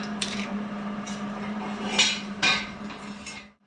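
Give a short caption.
Steel exhaust pipe being shifted and lined up on a concrete floor: scattered clanks and scrapes.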